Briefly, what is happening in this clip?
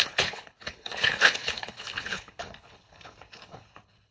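A paper envelope being torn open by hand, with rough ripping and crinkling of paper in two spells.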